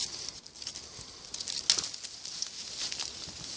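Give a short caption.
Hazel leaves and twigs rustling and crackling as they are pushed aside and handled close by, with several sharp snaps among the steady rustle.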